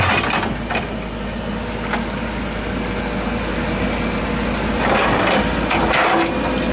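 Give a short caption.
Hidromek backhoe loader's diesel engine running steadily as its excavator bucket works in a flooded pit. Scattered knocks and clunks come from the bucket shoving boulders.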